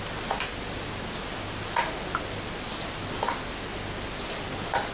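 Metal teaspoon clinking against the glass bowl as semolina is scooped out, light clinks about every second and a half, some of them doubled, the sharpest about two seconds in.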